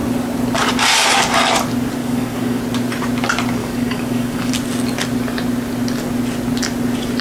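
Burger King paper fry carton rustling as the fries are tipped out onto the tray, a burst just under a second long about half a second in, followed by faint scattered clicks and taps of food being handled, over a faint steady low hum.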